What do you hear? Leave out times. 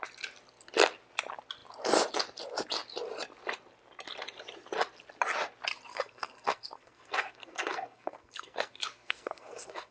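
Close-miked wet chewing and biting, with crisp crunches, as a person eats kare-kare (oxtail, beef shank and vegetables in peanut sauce) by hand.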